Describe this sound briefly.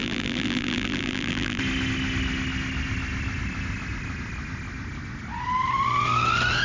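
A car engine sound: a steady engine tone fading away.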